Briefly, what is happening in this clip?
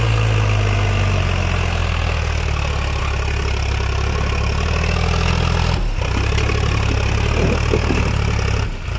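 Sonalika tractor's diesel engine running hard as it pulls a loaded trolley up a sandy slope.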